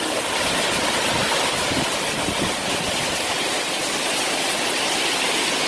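Heavy downpour: a steady, dense hiss of rain falling on trees and on a corrugated metal veranda roof.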